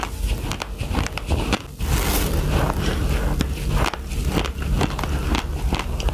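Raw, uncooked basmati rice being chewed close to a clip-on microphone: a dense, continuous crunching of dry grains, with a brief pause about one and a half seconds in.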